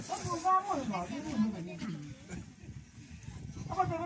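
A woman's voice speaking in a local language, with a short hiss about half a second in.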